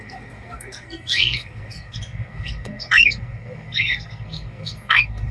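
Young pet parrots (cockatiel and lovebird chicks) calling: faint high chirps with four short, louder calls, two of them sliding quickly downward in pitch.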